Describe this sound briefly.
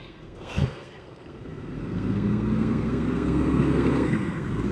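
Nissan Pathfinder R50 SUV engine working at low speed over a rocky, muddy off-road trail, its revs rising and falling again and again.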